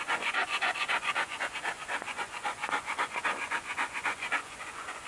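A dog panting faintly in quick, short breaths.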